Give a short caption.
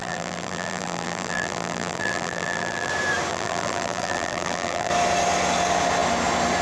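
Virginia Railway Express commuter train of bilevel coaches passing close by, wheels clattering on the rails.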